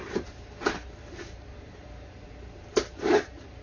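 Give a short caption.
Box cutter slicing the packing tape on a cardboard shipping box, with a handful of short scrapes and rustles of the cardboard being handled.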